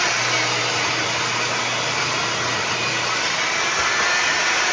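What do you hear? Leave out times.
SKIL table saw running steadily, its spinning blade cutting through wood.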